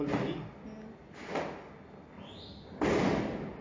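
A single loud, sudden thud or bang about three seconds in, fading over about a second, with a softer knock about a second and a half earlier.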